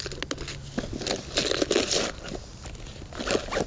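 A clear plastic tackle box being handled, giving irregular clicks and rustles, with a sharp click about half a second in. A fleece jacket brushes close to the microphone.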